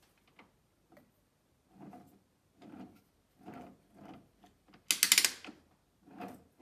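The crankshaft of an MBK X-Limit's Minarelli AM6 two-stroke engine, with the cylinder removed, is turned over by hand and gives a soft rumbling grind on each turn, a noise the owner puts down to a worn crankshaft bearing. About five seconds in there is one loud metallic rattle.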